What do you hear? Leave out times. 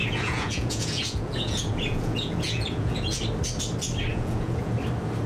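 A group of budgerigars chattering and squawking, with a dense, irregular run of short high chirps throughout, over a steady low hum.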